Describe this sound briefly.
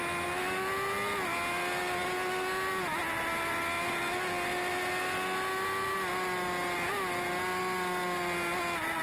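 Sport motorcycle engine at high revs under hard acceleration. Its pitch climbs steadily and falls sharply many times, as it is shifted up through the gears.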